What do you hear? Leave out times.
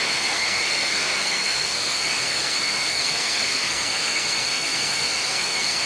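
Homemade turbojet engine spooling up.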